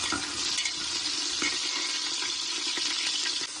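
Potato pieces sizzling steadily in hot oil in an aluminium pressure cooker, stirred with a metal slotted spatula that clicks and scrapes against the pot a few times.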